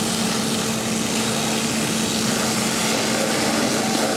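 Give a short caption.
A fire engine's pump engine running at a steady pitch, under a constant rushing hiss of water from hose jets.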